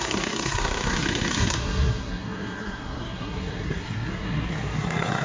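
Motorized machine running steadily with a hum and a steady whine, fading out after about five seconds, over street noise.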